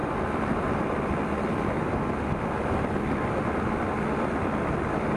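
Farm tractor's diesel engine running steadily while driving along, heard from the driver's seat right beside the engine and its upright exhaust stack.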